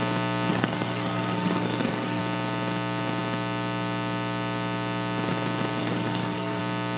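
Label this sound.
mains hum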